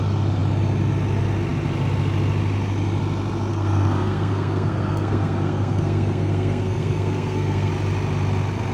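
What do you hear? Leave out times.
Tractor diesel engines, the nearest a John Deere 5050 D, running steadily with a deep drone.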